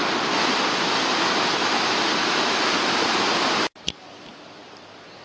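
Water rushing through a weir sluice in a walled channel: a loud, steady roar of churning white water. It cuts off suddenly about four seconds in.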